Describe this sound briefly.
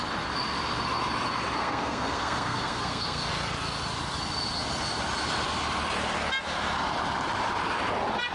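Shantui SD16 crawler bulldozer running steadily as it works.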